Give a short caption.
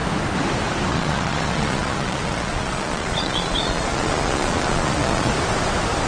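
Wind blowing across the microphone: a steady rushing hiss with a low rumble that swells and fades in gusts.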